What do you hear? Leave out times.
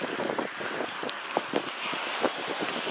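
Wind blowing across the microphone.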